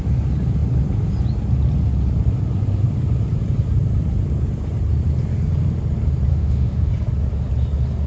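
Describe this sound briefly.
Bumboat engine running with a steady low rumble as the boat moves off close by.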